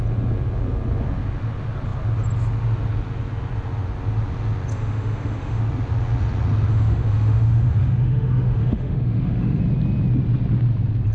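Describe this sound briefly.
Wind from a paraglider's forward flight buffeting the camera microphone: a loud, steady low rumble of wind noise.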